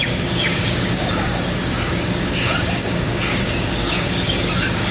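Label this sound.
birds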